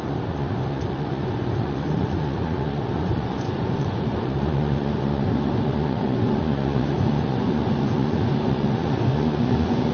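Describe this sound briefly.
Steady road and engine noise of a Haval Jolion crossover driving along, heard inside the cabin as a low, even rumble of tyres on asphalt.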